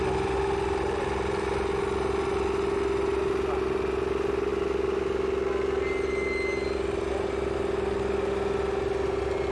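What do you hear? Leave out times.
Vintage tractor engines running steadily as the tractors drive past.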